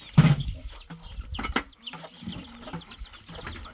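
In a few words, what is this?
chicken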